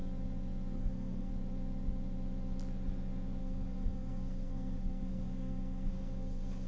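Steady electrical hum from the hall's sound system, made of several fixed low tones, with a faint click repeating about once a second. A short rustle comes near the end.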